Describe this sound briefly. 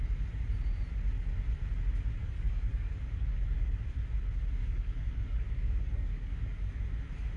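Steady low rumble of the ferry Santorini Palace's engines, heard from the open deck as the ship pulls away from the quay.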